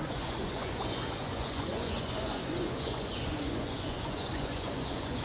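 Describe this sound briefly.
Many small birds chirping busily and without pause over a steady rushing background noise.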